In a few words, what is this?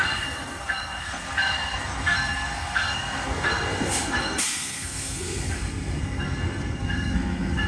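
diesel locomotive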